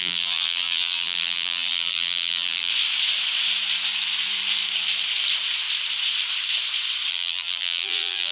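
Bone-in ribeye steak sizzling steadily as it sears in butter in a hot cast iron skillet.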